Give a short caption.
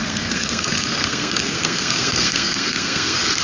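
N-gauge model trains, a TOMIX Odakyu 50000 series VSE and 4000 series, running on superelevated track: a steady crackling rattle of small wheels on the rails.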